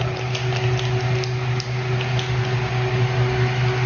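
Steady mechanical hum, like a fan or kitchen appliance running, with a low drone and a higher steady tone. A few faint light clicks come in the first second and a half.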